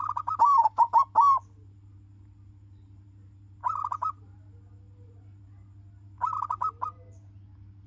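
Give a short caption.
Silver-coloured zebra dove (perkutut) cooing.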